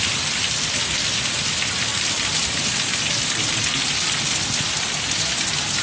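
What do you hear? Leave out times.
Heavy rain pouring down steadily: a dense, even hiss of drops on the street, the standing flood water and the parked car, with a low rumble underneath.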